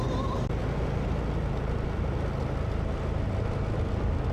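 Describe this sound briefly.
Street traffic with motor scooters passing close by, their engines swelling and fading several times over a steady low rumble.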